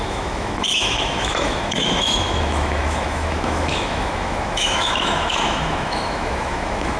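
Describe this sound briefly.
Tennis ball struck by rackets and bouncing on the court during play.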